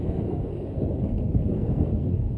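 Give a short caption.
Wind buffeting the microphone of a camera mounted on the outside of a moving car, a loud, uneven low rumble over the car's driving noise.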